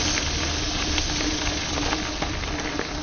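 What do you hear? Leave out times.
Mountain bike tyres rolling over a dirt and gravel trail: a steady hiss of grit with scattered small ticks, over a steady low hum.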